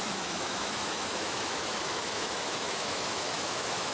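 Small waterfall: water pouring over a low ledge into a creek pool, a steady rush.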